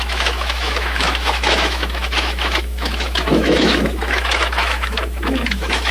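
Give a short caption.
Paper building plans rustling and crackling as they are unrolled and handled, many short crackles, over a steady low electrical hum.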